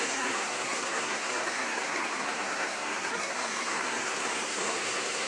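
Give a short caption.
Mountain river water flowing and rushing over rocks, a steady, unbroken sound.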